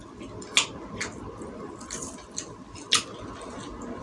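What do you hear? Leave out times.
Fingers pulling apart a cooked quail, with scattered small sharp clicks and crackles as it tears.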